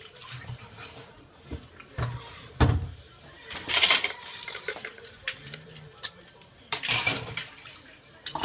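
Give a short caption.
Dishes being washed in a stainless steel sink: plates and utensils clatter and knock against each other and the basin, with several short bursts of running water.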